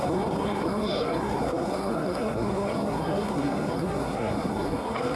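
Steady murmur of crowd chatter from the stands, with no single voice standing out. A faint high chirping repeats throughout, and a short high falling chirp comes about half a second in.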